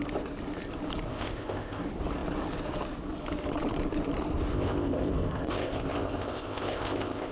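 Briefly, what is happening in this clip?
Giant Fathom 2 mountain bike riding down a dirt trail: tyres rolling over rough ground with frequent clicks and rattles, over a steady buzzing tone.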